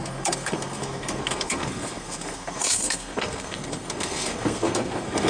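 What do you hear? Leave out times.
Pickup truck plowing snow, heard from inside the cab: the engine runs low and steady under scraping and rattling, with scattered knocks and bumps.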